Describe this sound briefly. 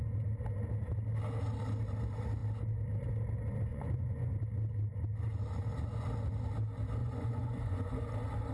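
Steady low rumble of road vibration and wind on a handlebar-mounted camera as a bicycle rides over wet city pavement.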